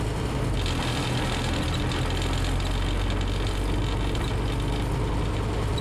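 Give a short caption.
Scania CN270UB city bus's diesel engine and drivetrain heard from inside the passenger cabin while the bus drives, a steady low hum with road noise.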